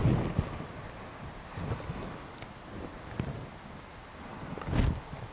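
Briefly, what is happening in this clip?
Outdoor stream-bank ambience: wind buffeting the microphone in low gusts.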